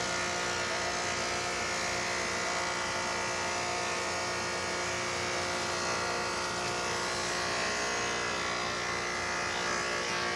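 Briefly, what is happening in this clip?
Delta thickness planer running with boards feeding through the cutterhead: a steady, loud machine sound with a hum of several held tones and a hiss of cutting.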